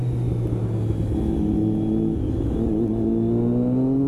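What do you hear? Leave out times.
A loud vehicle engine revs up and down over and over, its pitch rising and falling in slow glides.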